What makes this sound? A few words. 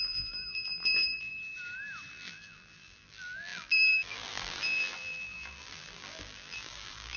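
bell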